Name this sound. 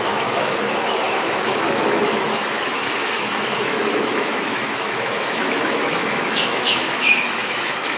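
outdoor ambience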